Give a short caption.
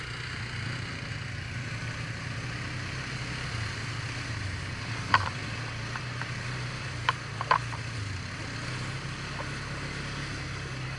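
ATV engine running at low trail speed, its pitch dipping now and then as the throttle eases off. Sharp clicks and knocks are scattered throughout as the quad rides over a rutted dirt trail.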